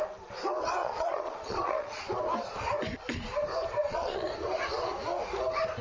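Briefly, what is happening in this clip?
Many dogs barking and yelping at once in a continuous, overlapping chorus.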